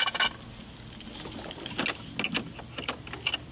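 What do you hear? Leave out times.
Hard plastic clicking and rattling from a Bruder toy rear-loading garbage truck as it is handled: small toy trash bins knock against the rear loader and its mechanism clicks, in many quick irregular clicks.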